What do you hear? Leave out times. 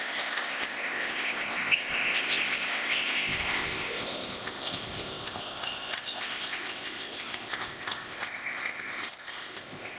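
Table tennis balls clicking off bats and tables, scattered irregular ticks from rallies on the match table and neighbouring tables. Under them runs a steady hubbub of voices and hall noise.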